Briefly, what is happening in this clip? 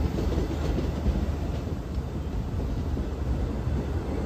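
Long Island Rail Road diesel train's bilevel coaches rolling past at close range, wheels clicking over the rail joints.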